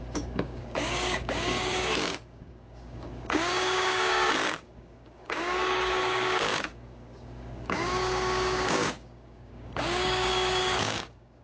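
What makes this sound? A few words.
drill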